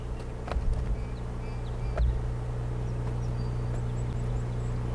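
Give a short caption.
A steady low electrical hum runs underneath.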